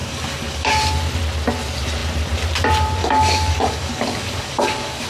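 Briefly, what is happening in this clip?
Wooden spatula stirring dried jujubes in a metal pot, with many irregular knocks and scrapes against the pot, some leaving a short metallic ring, over a steady sizzle from the simmering pot.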